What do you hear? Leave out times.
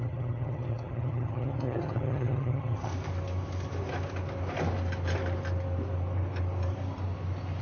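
Komatsu hydraulic excavator's diesel engine running steadily under load.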